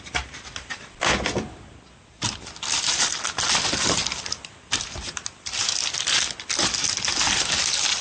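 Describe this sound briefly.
Plastic bags and parts of a model kit being unpacked by hand: crinkling and rustling of cellophane.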